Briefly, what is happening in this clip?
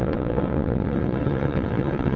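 Steady wind rush over a bike-mounted camera's microphone, mixed with tyre and road noise, from a road bike riding at about 37 km/h on asphalt.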